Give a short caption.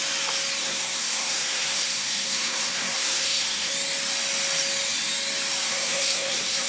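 Craftsman shop vac running steadily with a constant whine, its floor nozzle being worked over carpet.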